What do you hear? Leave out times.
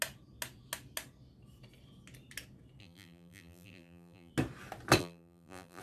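Hard plastic toys being handled: a run of light clicks and taps as a toy juicer is turned in the hands.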